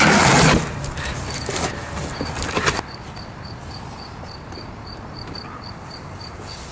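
A utility knife slicing the packing tape on a cardboard shipping box, then cardboard rustling as the flaps are opened. After that, only a faint high chirp repeating about four times a second.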